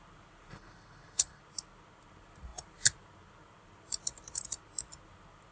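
Computer keyboard keystrokes and mouse clicks: a few single clicks in the first half, then a quick run of keystrokes about three and a half to four and a half seconds in, as text is deleted in the code editor.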